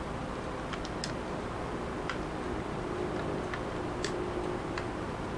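Plastic keycaps being pressed onto the mechanical switches of a small macropad: a handful of short, sharp plastic clicks at uneven intervals, two of them louder than the rest.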